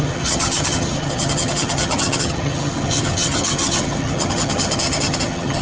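Pencil sketching on sketchbook paper: several short, scratchy strokes with brief pauses between them as leg outlines are drawn.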